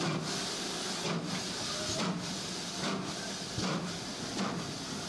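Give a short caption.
GWR Hall-class 4-6-0 steam locomotive 'Raveningham Hall' pulling away with its train.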